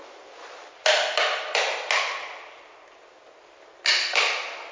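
Sharp knocks or taps on a hard surface: a quick run of four, then two more close together, and one more at the end, each ringing out briefly in a bare room.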